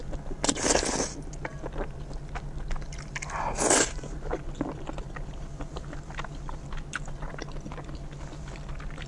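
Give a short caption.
Close-miked eating sounds: wet chewing of chewy food and loud slurps of noodles from a bowl of broth.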